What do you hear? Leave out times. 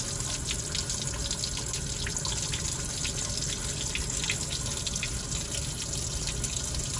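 Tap water running steadily into a large porcelain utility sink, splashing as a denture is scrubbed with a toothbrush under the stream.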